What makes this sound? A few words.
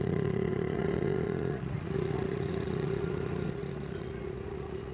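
truck engine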